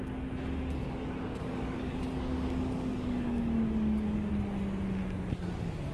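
Street traffic: a motor vehicle's engine running close by, its steady hum sliding lower in pitch over the second half. A single sharp click near the end.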